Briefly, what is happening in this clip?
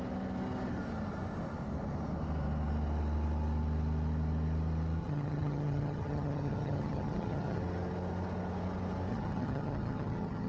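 2001 Dodge Ram 2500's 5.9-litre 24-valve Cummins turbo-diesel inline-six accelerating through the gears on a 3-inch straight-pipe exhaust.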